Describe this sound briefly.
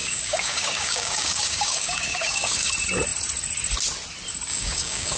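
Water sloshing and dripping as a China ring net holding fish is handled in shallow floodwater. There are small scattered ticks and three sharp slaps.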